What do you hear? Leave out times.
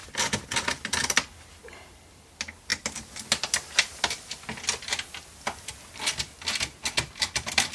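Hand ratchet with an 8 mm socket clicking in quick runs, broken by short pauses, as the screws holding the fan motor to the plastic fan shroud are backed out.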